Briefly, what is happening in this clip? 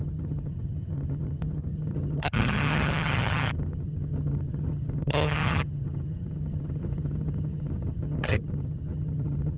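Cessna 152's four-cylinder Lycoming engine and propeller running steadily at run-up power, heard from inside the cockpit.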